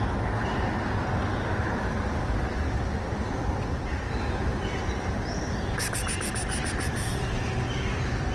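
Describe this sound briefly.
Outdoor ambience of birds calling: many short high chirps and a few quick falling calls.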